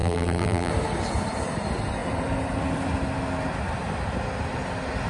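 John Deere S-series combine harvester running under load while harvesting wheat: a steady engine and threshing-machinery drone with a faint whine, slowly fading as the combine moves away.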